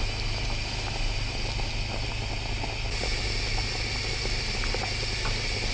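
A thick stew of tarhana, cowpeas and lamb boiling in a steel pot, bubbling steadily with many small scattered pops.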